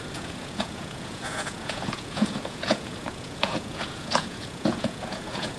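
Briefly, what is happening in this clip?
A small knife slitting packing tape on a cardboard box, with irregular scrapes, taps and crackles of the cardboard as the flaps are worked open.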